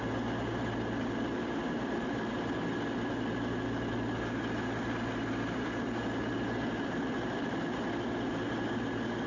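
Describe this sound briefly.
East Midlands Trains Class 222 Meridian diesel multiple unit, its underfloor diesel engines running steadily at the platform.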